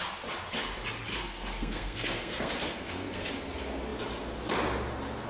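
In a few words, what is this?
footsteps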